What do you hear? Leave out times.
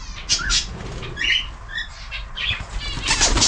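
Birds giving many short high calls, with wings flapping.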